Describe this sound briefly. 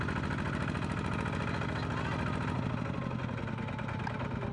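Two-wheel walking tractor's single-cylinder diesel engine running hard under load, its revs rising and falling as it drags a loaded trailer through deep mud.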